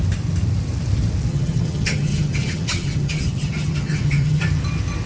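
Battered pork pieces deep-frying in a wok of hot oil: the oil sizzling with irregular crackles and pops over a steady low hum.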